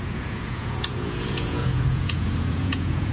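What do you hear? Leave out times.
Street traffic with a vehicle engine running steadily close by, and a few sharp clicks of a knife striking a cutting board as a cucumber is sliced.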